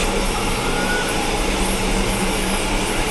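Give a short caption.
Elegoo OrangeStorm Giga large-format FDM 3D printer running.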